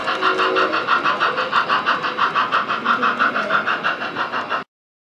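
On30 model train running on its track, with a rapid, even beat of about seven pulses a second that stops abruptly near the end.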